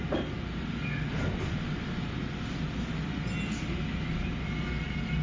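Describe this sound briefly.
Kinki Sharyo SLRV light rail car running on its track, heard from inside the car as it pulls away along an elevated station platform: a steady low rumble with a faint higher whine here and there.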